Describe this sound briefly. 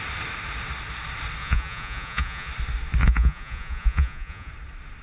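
Steady rush of air over the camera microphone during a low speed-riding flight over snow.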